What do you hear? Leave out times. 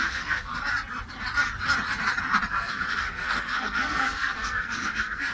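A flock of domestic ducks quacking, many calls overlapping into a steady chatter.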